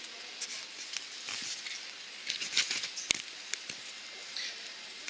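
Rustling and crackling in dry leaf litter, a scatter of short clicks that bunch up about two and a half to three and a half seconds in, with one sharper click among them.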